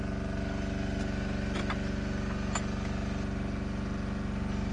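Combustion engine idling steadily, with two sharp clicks about two and three seconds in.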